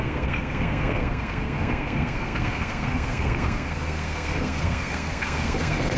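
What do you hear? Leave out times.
Land Rover Defender 90's diesel engine running as it drives slowly through muddy puddles, with wind rumbling on the microphone.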